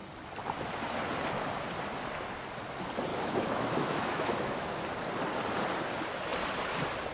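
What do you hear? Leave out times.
Surf breaking on a sandy beach.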